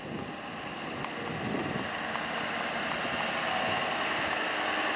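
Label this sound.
truck engine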